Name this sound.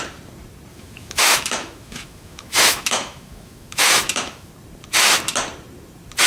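spray bottle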